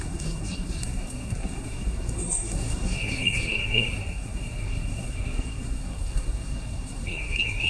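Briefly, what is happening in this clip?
Small songbirds calling outdoors.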